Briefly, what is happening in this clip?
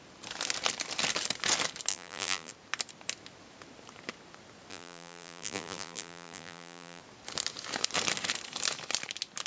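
Clear plastic bags around model-kit sprue runners crinkling as they are handled, in three spells of crackling with quieter pauses between.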